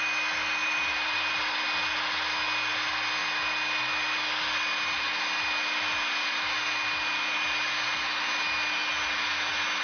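Handheld electric heat gun running steadily: an even fan hiss with a steady high whine, blowing hot air onto the underside of a PS3 motherboard to reflow its solder.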